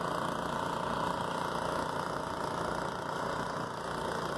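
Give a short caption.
Troy-Bilt snowblower's small gasoline engine running steadily while the machine is pushed through deep snow.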